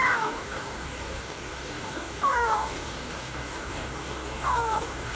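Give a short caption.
A cat meowing.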